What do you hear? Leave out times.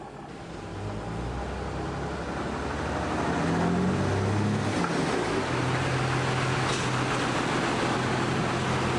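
12-valve Cummins inline-six turbodiesel in a Dodge Ram dually idling.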